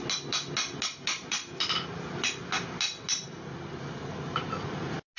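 Hand hammer striking a steel hoe's rolled socket on a post anvil: about ten quick ringing blows, then four slower ones, stopping about three seconds in.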